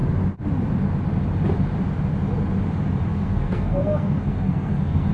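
Steady low rumble of the iron-melting cupola furnace's air-blast blower running. It cuts out for an instant just under half a second in.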